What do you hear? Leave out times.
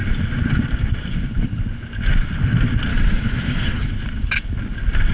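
Mountain bike ridden fast downhill on dirt trail, heard from a camera on the bike.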